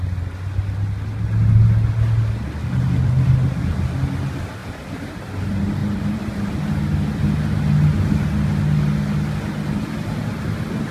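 Motorboat engine running under load while towing, its hum stepping up in pitch about five and a half seconds in as the boat speeds up, over the rush of the churning wake.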